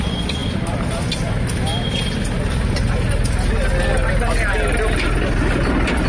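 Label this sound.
outdoor ambience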